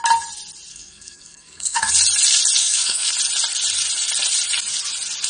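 Chopped scallion, ginger and garlic hitting hot oil in a stainless steel wok and sizzling: a short ringing tap near the start, then the sizzle starts suddenly about two seconds in and holds steady.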